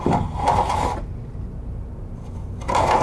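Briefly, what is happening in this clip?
Wide-slatted horizontal window blinds being tilted shut and open, the slats clattering and rattling against one another in four short bursts.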